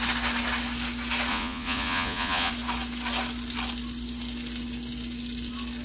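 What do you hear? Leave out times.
Hot melted butter sizzling in a frying pan as dry Rice-A-Roni rice-and-pasta pilaf mix is poured in from its box, crackling sharply as the grains hit the fat.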